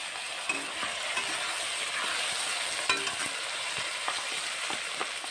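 Chopped tomatoes and onions frying in hot oil in a metal kadhai, a steady sizzle, with a flat metal spatula scraping and clinking against the pan now and then as it stirs them.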